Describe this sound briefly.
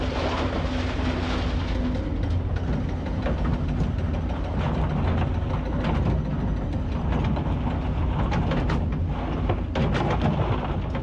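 Kobelco excavator's diesel engine running steadily under load as the bucket digs into hard black sand and stones.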